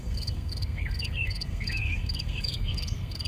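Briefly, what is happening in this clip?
Nature ambience of crickets chirping in a steady, regular pulse, with birds chirping in short scattered notes over a low steady rumble.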